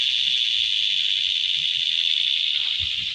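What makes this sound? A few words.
insects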